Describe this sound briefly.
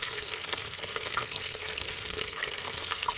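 Small woodland creek trickling and splashing, a faint steady flow of water with lots of little drips and spatters.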